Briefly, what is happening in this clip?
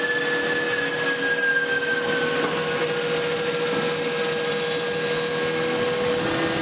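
CNC wood lathe running as it turns a wooden sofa leg.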